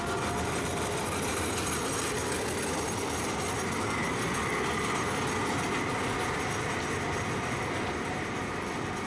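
Eurotram low-floor tram running on street track: a steady rumble of wheels on rail with faint high whining tones over it.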